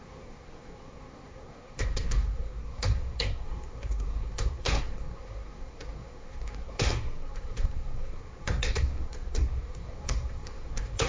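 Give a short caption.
Typing on a computer keyboard.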